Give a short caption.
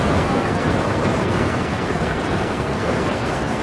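A large audience of children applauding.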